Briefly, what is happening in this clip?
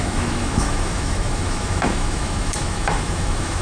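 A few scattered computer mouse clicks, about four, over a steady low hum.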